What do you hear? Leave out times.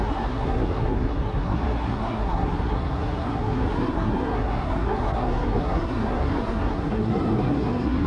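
Jeep Rubicon driving on a paved road: steady engine and road noise.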